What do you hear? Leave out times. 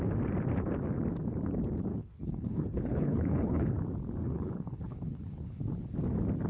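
Wind buffeting the camera microphone.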